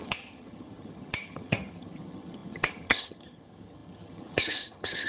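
Irregular sharp clicks, about five, with three short hissing bursts, two of them close together a little past halfway.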